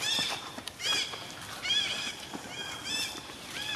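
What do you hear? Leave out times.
Many short, high-pitched chirping animal calls in quick runs, with a few sharp clicks among them.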